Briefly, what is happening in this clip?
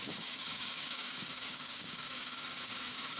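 Compressed air hissing steadily and loudly from a pipe-lining machine fed by air hoses.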